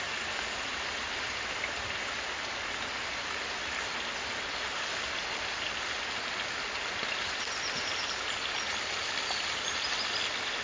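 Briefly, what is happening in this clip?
Bacon frying in a cast iron pan: a steady sizzling hiss.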